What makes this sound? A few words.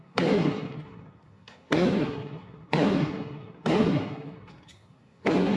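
pistol gunshot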